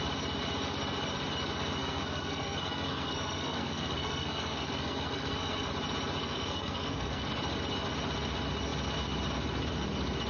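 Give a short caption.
A loud machine running steadily without a break.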